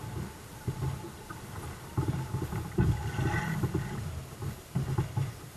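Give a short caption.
Wind buffeting the camera microphone in irregular low gusts, with water lapping and splashing against the hulls of a sailing kayak catamaran under way.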